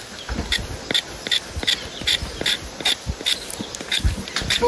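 Loop hoof knife paring thin shavings of horn from a cow's claw in quick, short scraping strokes, about two or three a second. This is exploratory paring of a lame cow's sole in search of a hidden lesion. A rooster starts crowing near the end.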